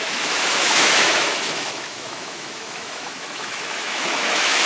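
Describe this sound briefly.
Small sea waves washing up on a sandy shore, each one a rush of surf that swells and fades.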